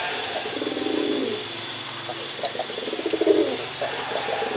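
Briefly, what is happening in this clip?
Male domestic pigeon courtship-cooing at a hen.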